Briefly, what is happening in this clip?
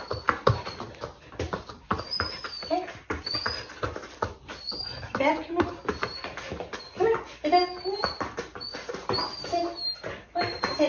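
A dog whining in short, high-pitched whimpers, repeated many times, over background speech.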